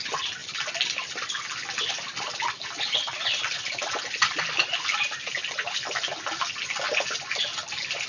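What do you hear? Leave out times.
Water pouring steadily from a bamboo pipe into a small pond.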